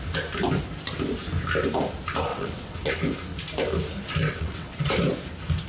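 Food frying and sizzling in a pan while a spatula stirs and tosses it, scraping the pan about twice a second.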